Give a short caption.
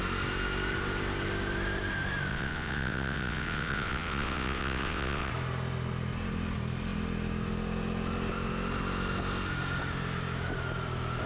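Motorcycle engine running under way, its pitch climbing under throttle and dropping back several times, as at gear changes and on and off the throttle through bends. Steady wind and road rush lies under it.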